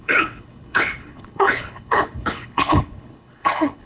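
A person's short, breathy vocal bursts, about seven in four seconds, each sudden and quickly fading, heard as coughs or coughing laughter.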